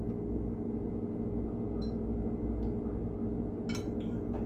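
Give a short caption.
Metal spoon clinking lightly against a glass jar a few times as it scoops out set homemade yogurt, over a steady low hum.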